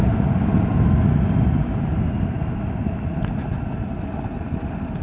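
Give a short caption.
Motorcycle being ridden.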